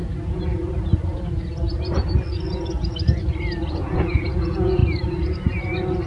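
Bumblebees buzzing faintly and steadily. Small birds chirp in the background from about one and a half seconds in, and wind buffets the microphone with low thuds.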